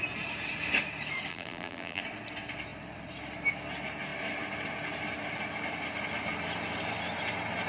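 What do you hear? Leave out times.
SHANTUI SD22 crawler bulldozer's diesel engine running steadily under load as it pushes soil, with a few sharp clanks.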